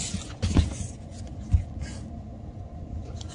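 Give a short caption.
Light handling noises: cloth rustles, a few small clicks and two soft knocks as a brake caliper and a foam block are set down on a microfiber towel on a table, over a faint steady room hum.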